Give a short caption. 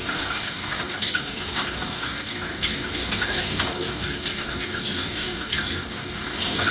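Aquarium water trickling and dripping steadily, a constant run of small drips and splashes, over a faint steady hum.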